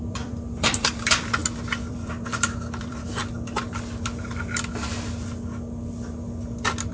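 Scattered clicks and light rattles of a range's clock control board and its plastic wire-harness connector being handled and connected, over a steady low hum.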